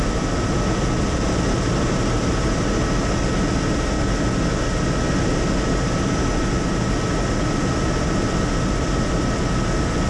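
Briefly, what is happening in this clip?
Tour helicopter's engine and rotors running steadily, heard from on board as a loud, even drone with a thin, steady high whine over it.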